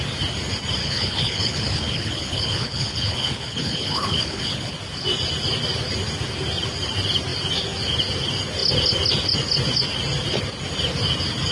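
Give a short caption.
Steady high-pitched chorus of insects, such as crickets, holding two even pitches.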